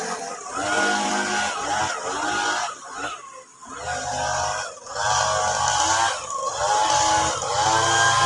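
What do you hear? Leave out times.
Mitsubishi brush cutter with a nylon trimmer-line head, its small petrol engine revving up and down over and over as the throttle is worked.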